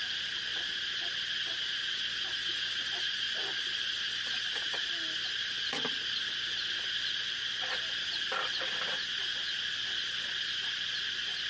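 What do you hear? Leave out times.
Steady chorus of insects, a continuous high shrill hum in several pitch bands with no break.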